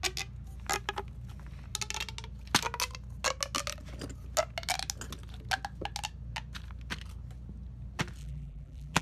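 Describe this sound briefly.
A plastic pop tube fidget toy being stretched and squeezed: quick runs of sharp clicks and pops as its ribbed sections snap open and shut, with a couple of stretches giving a rising and falling ringing tone.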